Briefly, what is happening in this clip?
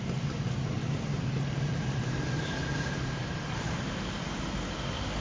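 Steady low rumble of road traffic, with a vehicle engine running and no break in the sound.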